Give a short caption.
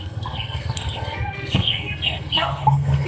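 Chickens clucking and calling, with a dense run of short, high chirps throughout.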